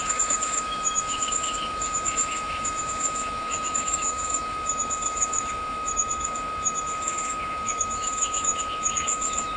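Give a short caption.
Common cuckoo chick begging for food.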